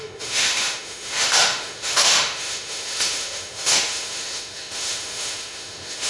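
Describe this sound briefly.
Plastic wrapping crinkling and tearing as it is pulled and cut off a packed case, in irregular rustles with a few louder rips.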